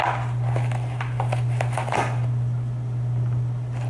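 White packing wrap being handled and pulled off a small glass piece by hand: scattered light crinkles and rustles, with a sharp click just after the start and a louder one about two seconds in. A steady low hum runs underneath.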